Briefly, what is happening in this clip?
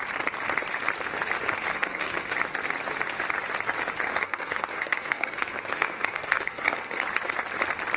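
Audience applauding, a dense, steady clapping that keeps on without let-up.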